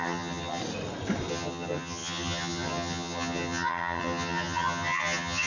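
Children's voices calling out over a steady outdoor street hubbub; no clear sound from the flying toy stands out.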